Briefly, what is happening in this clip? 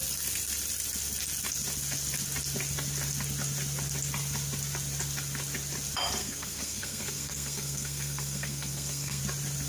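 Batter-coated pav slices deep-frying in hot oil in a kadhai.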